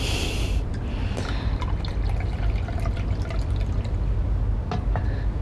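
Water poured briefly into a china teacup, followed by light clicks and drips of the porcelain cups.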